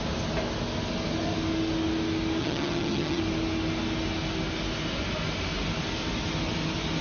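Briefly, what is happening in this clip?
Steady running noise of commercial bakery production-line machinery, conveyor and oven equipment, with a constant hum and a hiss.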